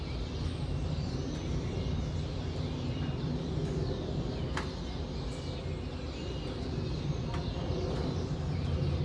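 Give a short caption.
Evening city ambience: a flock of starlings chattering in a dense, continuous twitter over a steady low rumble of traffic, with a few sharp clicks scattered through.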